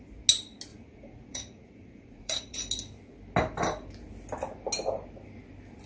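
A metal spoon clinking and scraping against a bowl as ginger-garlic paste is knocked off onto raw chicken wings. The sharp clinks come about once a second.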